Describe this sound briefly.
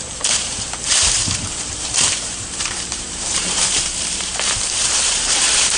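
Dense undergrowth being pulled and pushed through by hand.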